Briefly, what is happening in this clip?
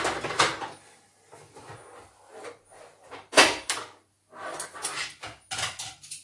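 Irregular knocks, clatter and rustling as a Singer embroidery machine and its plastic embroidery unit are handled and set down on a workbench.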